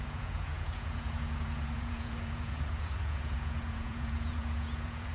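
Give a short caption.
Outdoor ambience: a steady low rumble with a constant hum, and a few short, faint bird chirps scattered throughout.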